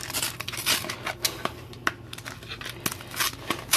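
Plastic and cardboard card packaging being handled and crinkled, with irregular sharp crackles and clicks throughout.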